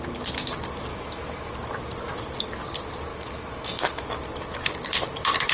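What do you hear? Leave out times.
Close-up mouth sounds of chewing and biting cockle meat, with scattered sharp clicks and crunches as the shells are handled and pried open.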